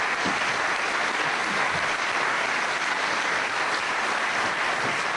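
Large theatre audience applauding, a dense, even clapping that holds steady throughout.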